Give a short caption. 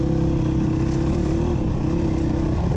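Dirt bike engine running continuously as it rides a rough trail, its pitch rising and falling with the throttle, heard from on board the bike.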